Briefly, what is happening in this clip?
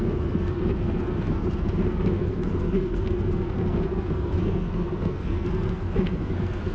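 Steady rolling rumble of a bicycle riding over paving stones, heard through a camera mounted on the bike, with scattered light clicks and rattles.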